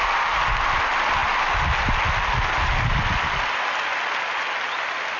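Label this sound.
applause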